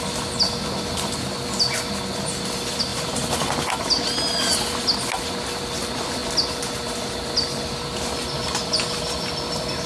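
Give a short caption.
Background birdsong.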